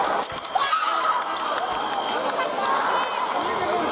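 A few sharp clicks of fencing blades and footwork about half a second in, then excited shouting voices from the fencers and the team bench as a touch is scored.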